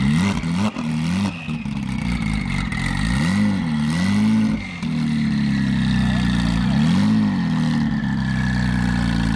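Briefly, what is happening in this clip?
9ff-tuned Porsche 997 Turbo's twin-turbo flat-six being revved over and over, each blip rising and falling back, with a few sharp cracks between revs.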